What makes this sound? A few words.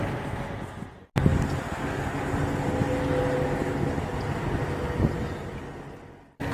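wind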